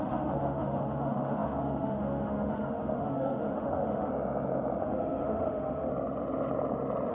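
Helicopter flying overhead, a steady drone of engine and rotors.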